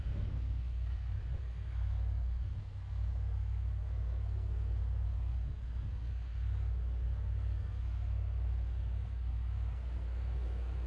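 Sea Ray 330 Sundancer cruiser underway: a steady low rumble of its 7.4-litre (454) MerCruiser inboard power and water along the hull, with wind buffeting the microphone. The rumble dips briefly about two and a half seconds in.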